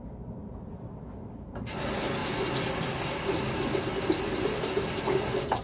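Bathroom tap running into the sink for about four seconds, turned on about two seconds in and shut off sharply, with a couple of light knocks while it runs.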